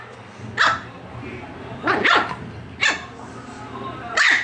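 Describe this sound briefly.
Dog barking in play: about eleven short barks in bunches of one to four.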